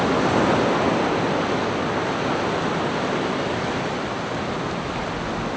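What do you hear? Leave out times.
Ocean surf breaking and washing up a sandy beach, a steady rush of water that swells and eases in slow surges.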